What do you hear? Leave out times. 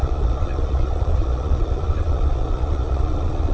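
Class 25 diesel locomotive D7535's Sulzer six-cylinder engine idling at a standstill, a steady low rumble.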